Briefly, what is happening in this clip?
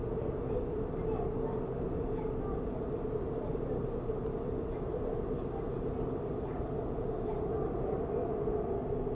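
Inside a Shinbundang Line subway car running between stations: a continuous rumble with a strong steady hum and small scattered rattles.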